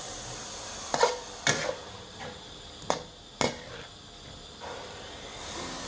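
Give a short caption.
Metal spatula scraping and clanking against a steel wok as pumpkin leaves and beef slices are tossed in a stir-fry, a dozen or so sharp strikes at irregular intervals.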